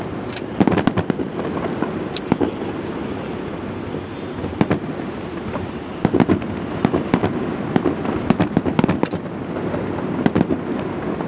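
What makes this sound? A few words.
fireworks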